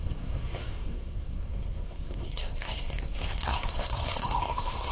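Pepsi poured from an aluminium can into a small glass, starting about two seconds in: splashing and fizzing of the carbonated cola, with a steady tone rising out of it as the glass fills.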